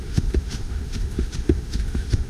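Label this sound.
footsteps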